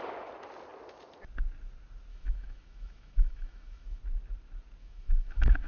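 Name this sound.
shotgun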